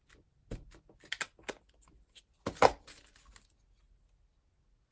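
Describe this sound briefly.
Scattered taps, clicks and paper rustles of hand stamping: a clear acrylic stamp block and plastic ink pad cases set down and handled on the table and paper sheets shifted, with a few sharper knocks spread through and quiet gaps between.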